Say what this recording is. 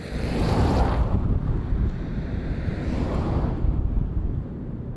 Sound effects > Vehicles
Outdoor recording of a passing car on Malminkaari Road in Helsinki. Captured with a OnePlus 8 Pro using the built‑in microphone.